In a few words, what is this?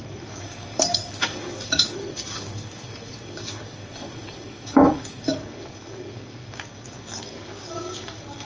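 glass bowl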